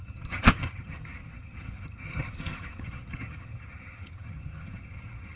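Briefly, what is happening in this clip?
Wind and choppy water on an open-water kayak.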